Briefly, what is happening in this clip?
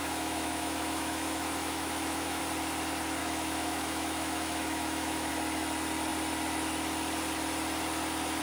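Portable generator's engine running steadily, a constant-pitched hum that holds the same level throughout.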